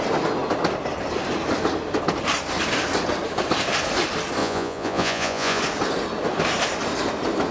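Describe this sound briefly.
Passenger train cars rolling past: steel wheels clattering over the rail joints in a steady clickety-clack over a continuous rumble.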